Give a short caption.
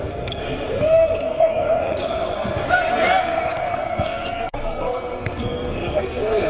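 Basketball game on a hardwood gym floor: the ball bouncing off the floor in scattered sharp knocks, sneakers squeaking in short rising and falling chirps, and players' voices calling out, all echoing in the large hall.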